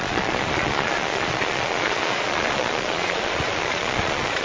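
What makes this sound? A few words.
ambient noise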